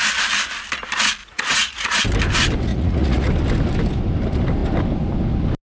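Wind buffeting the microphone and the low rumble of an open side-by-side utility vehicle driving along a dirt track, starting about two seconds in and cutting off abruptly near the end. Before it comes a harsh hiss with a few sharp scrapes.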